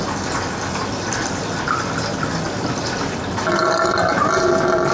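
Water draining out of a plastic tub camp sink through its drain hole, with a louder, steady gurgling tone in the drain from about three and a half seconds in, as the last of the water goes down.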